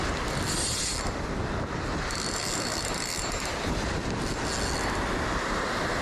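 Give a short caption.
Wind buffeting the microphone over the wash of surf on the beach, with a few short bursts of higher hiss.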